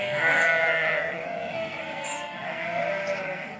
The post-shearing racket, Greystoke, Cumbria, UK - Sheep all baaing after being sheared
The sheep were all baaing like mad because they had just been shorn. The clipping was all happening in a barn where we couldn't see, but the freshly shorn sheep were all in a tizzy in the main yard, bleating and looking for their friends in the chaos. Shearing the sheep involves gathering them all up then shearing them one by one, then they have to go and find their buddies afterwards, which is made harder because everyone looks different after their haircut. So they are all going crazy in this recording and the noise of the sheep is setting the sparrows off. A noisy day on the farm. It was also a bit windy so I propped the EDIROL R-09 between some rocks in a dry stone wall. The recording has a bit of a strange acoustic because of this, but without the shelter, it would have been pretty difficult to record the amazing sounds.